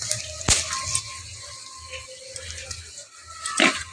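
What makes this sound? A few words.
frying oil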